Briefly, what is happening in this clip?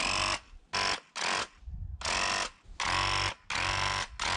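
Handheld electric paint sprayer running in trigger-pulled bursts while spraying paint.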